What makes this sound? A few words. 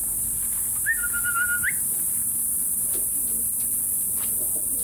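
whistle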